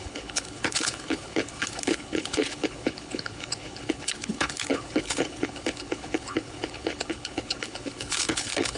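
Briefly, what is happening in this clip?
School chalk chewed close to the microphone.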